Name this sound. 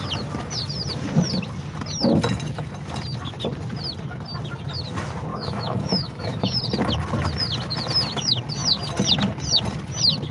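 chicks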